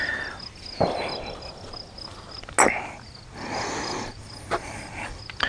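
Light knocks and rattles as the band wheels of a Frontier OS27 sawmill are turned over by hand with the engine off, to check the blade's tracking. There is one sharp crack a little under three seconds in, the loudest sound.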